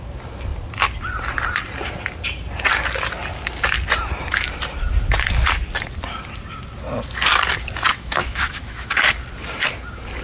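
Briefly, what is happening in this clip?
Outdoor ambience.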